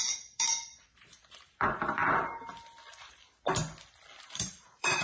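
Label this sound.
utensil on bowl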